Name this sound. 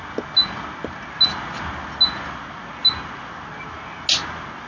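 ticking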